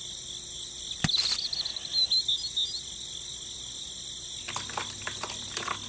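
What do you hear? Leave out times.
Steady high chirring of crickets throughout, with scattered small clicks and rattles of handling.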